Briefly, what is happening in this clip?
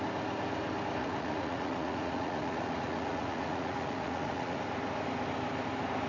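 Liebherr LTM 1220-5.2 mobile crane's diesel engine idling steadily.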